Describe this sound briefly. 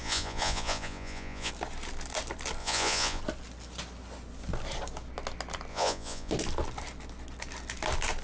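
Plastic shrink wrap crinkling and tearing as it is peeled off a sealed trading card box, in irregular crackles with brief lulls.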